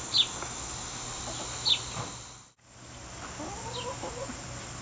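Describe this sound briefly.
Farmyard chickens outdoors over a steady high insect drone.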